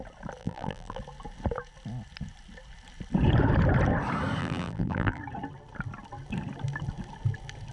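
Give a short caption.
Underwater sound from a camera on a spearfishing dive: water swishing and bubbling against the housing, with scattered small clicks and knocks.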